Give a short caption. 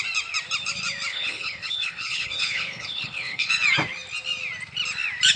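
Many small birds chirping at once: rapid, overlapping high-pitched notes without a break.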